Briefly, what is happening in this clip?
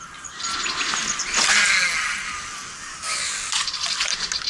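Birds chirping faintly.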